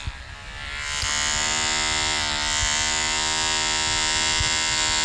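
Electric hair clippers buzzing steadily while cutting hair close to the head. The buzz fades for a moment near the start, and there is a single sharp click about half a second in.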